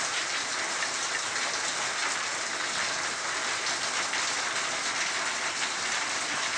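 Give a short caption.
Water pouring and splashing steadily into a reactor building basement through a breach where groundwater leaks in, a constant rush like heavy rain.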